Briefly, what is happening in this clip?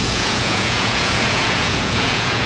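Steady roar of flames in a steelworks furnace melting scrap steel, with a low hum underneath.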